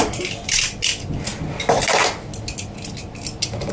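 Beyblade tops and parts being handled: a few light, irregular plastic clicks and clatters, busiest about two seconds in.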